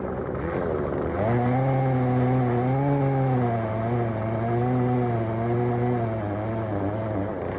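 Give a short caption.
Chainsaw cutting up a fallen tree trunk.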